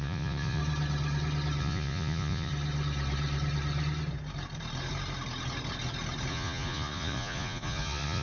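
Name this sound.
boat engine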